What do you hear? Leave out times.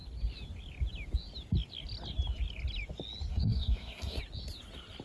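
Songbirds singing in a busy chorus of short chirps and whistles, with a few low thumps and rustles of footsteps in dry grass.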